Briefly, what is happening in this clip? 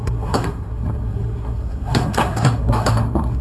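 Footsteps and handling noise from a moving handheld camera.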